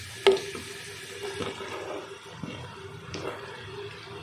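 Sliced onions sizzling in hot oil and ghee in a pan, a steady hiss. A sharp clink of a utensil comes about half a second in, with a couple of lighter taps later.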